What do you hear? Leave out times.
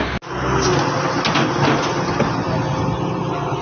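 Heavy diesel earthmoving machinery, chiefly a hydraulic excavator, running steadily at work, with a few sharp knocks and clanks.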